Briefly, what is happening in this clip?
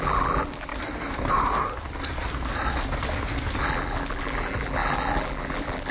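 Mountain bike ridden fast down a dirt forest singletrack: steady wind and tyre rumble on the handlebar microphone, with frequent knocks and rattles from the bike over roots and bumps.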